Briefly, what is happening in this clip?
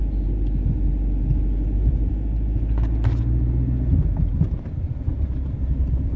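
Camper van driving slowly over beach sand, heard from inside the cab.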